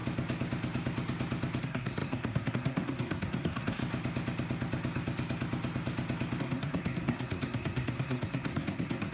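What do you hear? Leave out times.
A small sawmill's engine running steadily with an even, fast pulse.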